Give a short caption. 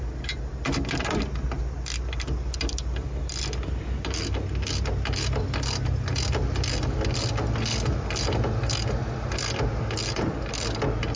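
Ratchet wrench with a 7/16 socket clicking in rapid runs, with short pauses, as nylon locking nuts are cinched down on bolted steel brackets.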